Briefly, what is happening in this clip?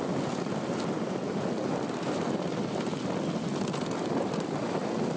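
DN iceboat sailing at speed over pond ice: a steady rush of wind buffeting the microphone, mixed with the runners running over the ice.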